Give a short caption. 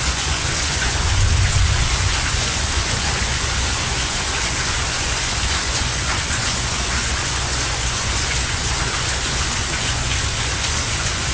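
Steady rain falling on a soaked lawn with standing puddles, an even hiss of drops.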